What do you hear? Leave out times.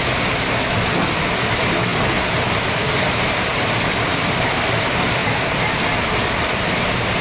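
Heavy rain pouring onto a wet street, a steady hiss of drops hitting the road.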